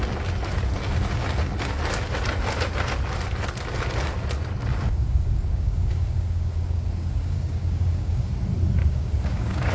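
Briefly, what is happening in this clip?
Rustling and crinkling handling noise, irregular and on and off, as a bag of soil is handled and straw and soil are worked by hand around the base of potato plants in a straw-lined raised bed.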